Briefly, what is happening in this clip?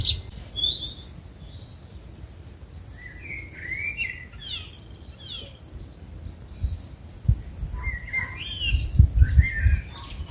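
Wild birds singing, many short chirps and trills overlapping.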